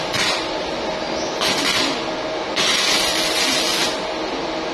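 Arc of a small 900-watt stick welder hissing and crackling as the electrode burns, in three spells: a brief one near the start, another about two seconds in and the longest, over a second, about three seconds in.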